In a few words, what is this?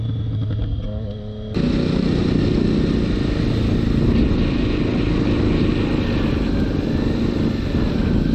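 motorcycle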